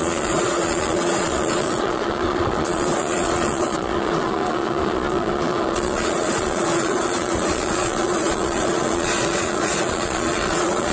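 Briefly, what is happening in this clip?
Gravity-feed airbrush (Paasche Talon TG) spraying paint with a steady hiss of air, laying down a light first coat, over a steady low hum.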